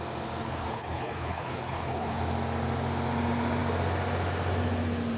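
A motor vehicle's engine running nearby, with a steady hum that swells about halfway through and eases off near the end, over the continuous rushing of a fast, flooded river.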